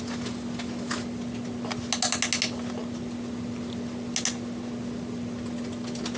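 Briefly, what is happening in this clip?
Light clicks and taps from handling an eyeshadow palette and makeup brush.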